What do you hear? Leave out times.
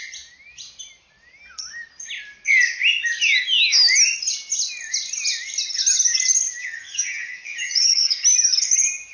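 Several wild songbirds of different species singing together in rapid, overlapping chirps and warbles.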